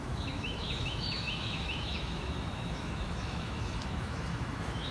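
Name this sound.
bird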